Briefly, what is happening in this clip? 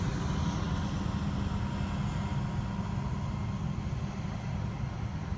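Steady vehicle and road noise with a low hum.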